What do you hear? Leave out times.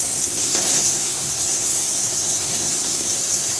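Croquettes frying in shallow oil in a frying pan, the oil sizzling steadily with a high hiss and faint crackles.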